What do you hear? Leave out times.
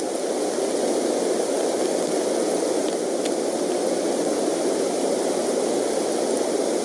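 Steady rain falling on the nest and the surrounding trees: an even hiss, with a few faint ticks.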